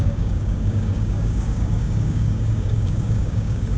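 A steady low engine drone: a constant deep hum over a rumble, unchanging throughout.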